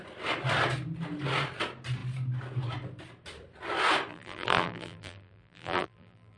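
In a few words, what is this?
putty knife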